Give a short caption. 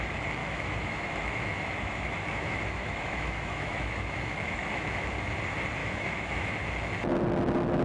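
On-board sound of a Yamaha Fazer 25's single-cylinder engine and wind noise at highway speed, steady.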